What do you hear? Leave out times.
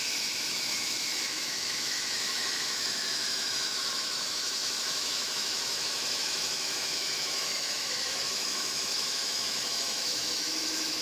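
Shop Fox W1729 bandsaw running and cutting a yellow cedar paddle blank: a loud, steady high whine with a saw-blade hiss, the pitch sliding down now and then as the feed changes.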